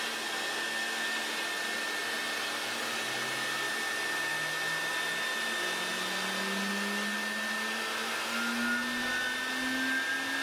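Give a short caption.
HSD electric spindle of a CNC wood router running with a steady whine over a constant rushing noise.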